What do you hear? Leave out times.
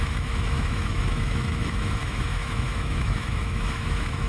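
Yamaha snowmobile running steadily at cruising speed: the engine and track make an even drone, mixed with wind noise.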